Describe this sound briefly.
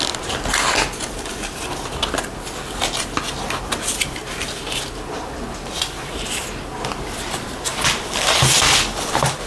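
Cardboard kit box opened by hand, with plastic packaging crinkling and rustling and light knocks as items are slid out and set down.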